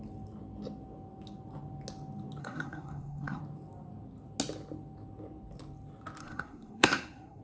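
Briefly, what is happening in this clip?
Close-up biting and chewing of hard slate sticks: sharp crunchy snaps at irregular intervals, one at a time.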